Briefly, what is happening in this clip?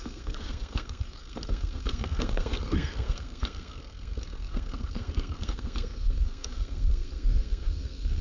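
Mountain bike riding over dirt singletrack, recorded on a helmet camera: a steady rumble of wind on the microphone and tyres rolling on dirt, with scattered knocks and rattles as the bike goes over bumps.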